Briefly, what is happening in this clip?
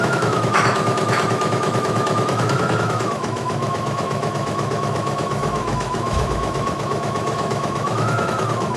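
CNY E900 computerised embroidery machine stitching a design: a rapid, even needle clatter over a motor whine that shifts up and back down in pitch a few times.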